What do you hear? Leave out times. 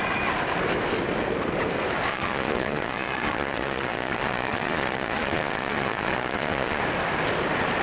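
Steady rushing wind noise on the microphone of a camera carried aboard an E-Uhu RC model aircraft in flight, with faint pitched hums that come and go.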